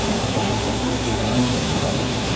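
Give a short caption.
Steady machine hum with an even hiss, unchanging in level.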